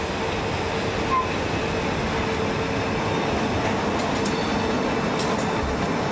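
Four-axle DB class 140 (E40) electric locomotive passing close by with a freight train: a steady rumble of wheels on rail with a constant hum over it, growing a little louder as the locomotive comes alongside.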